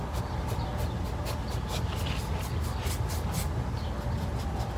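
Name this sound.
paintbrush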